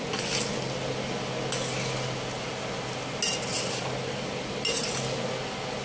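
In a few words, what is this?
stir-frying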